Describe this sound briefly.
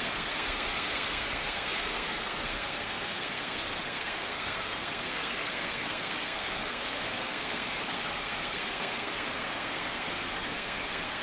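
Heavy rain pouring steadily on leafy trees and a gravel yard, an even, unbroken hiss.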